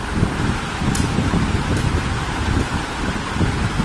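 Moving air buffeting the microphone: a low, uneven rumble, with a faint small click about a second in.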